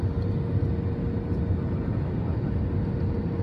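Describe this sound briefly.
Steady cabin noise of an Airbus A320 airliner descending to land, heard from a window seat over the wing: a deep, even rush of jet engines and airflow with a steady mid-pitched hum running through it.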